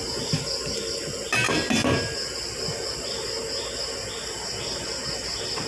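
A stainless steel lid is set onto a stainless steel cooking pot, a short run of metal clanks about one and a half seconds in, covering the fish broth to bring it to the boil. A steady high hiss runs underneath.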